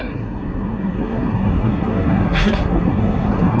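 Steady low road and engine rumble inside the cabin of a moving car, with a brief breathy sound about two and a half seconds in.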